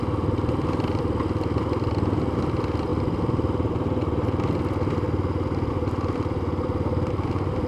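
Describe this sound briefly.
Yamaha FZ25 motorcycle's single-cylinder engine running steadily while riding.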